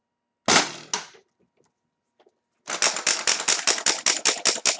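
A modified XXL Bazooka toy launcher fires a dart with a single loud blast of air less than a second in, dying away within about half a second. From about three seconds in, a fast, even run of sharp clicks follows, about six a second.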